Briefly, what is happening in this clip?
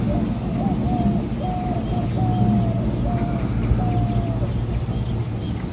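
Honey bees humming at a crowded hive entrance: a steady low drone.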